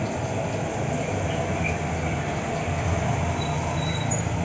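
Steady low rumble, loud and unbroken, with no voices over it.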